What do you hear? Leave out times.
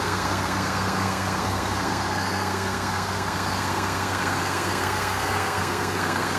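Ship's engine-room diesel generator engines running: a loud, steady mechanical drone with a low hum underneath.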